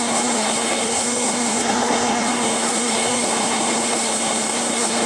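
Clausing metal lathe running at 400 RPM while a cutoff tool plunge-cuts a groove into a spinning aluminum pulley blank: a steady machine hum with the hiss of the cut.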